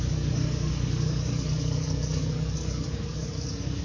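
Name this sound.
engine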